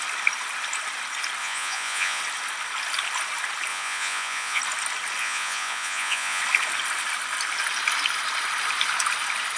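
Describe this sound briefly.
Shallow river water rushing steadily, with small splashes ticking through it.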